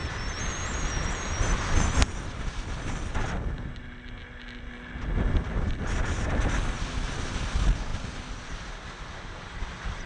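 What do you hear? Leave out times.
Wind rushing and buffeting over the onboard camera's microphone on a ParkZone T-28 Trojan foam electric RC plane in flight, with the electric motor and propeller running.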